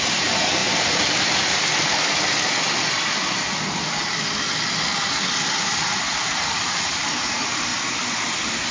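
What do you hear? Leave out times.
Power Trains motorised toy train running on plastic track: a steady whir of its small electric motor and wheels.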